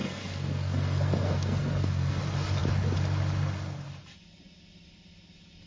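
Small boat's outboard motor running steadily under way, with wind on the microphone and water rushing past. The sound drops away suddenly about four seconds in, leaving only a faint steady hum.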